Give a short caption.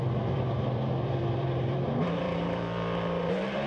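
Supercharged drag car's engine at full throttle down the strip.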